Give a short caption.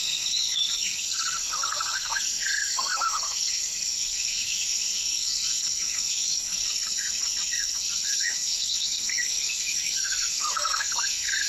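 A songbird singing varied whistled phrases broken by quick rattling trills, over a steady high-pitched insect drone.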